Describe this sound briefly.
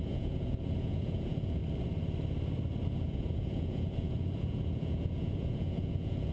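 Harley-Davidson V-twin motorcycle engine running at road speed, heard from a camera mounted on the bike, with steady wind rush.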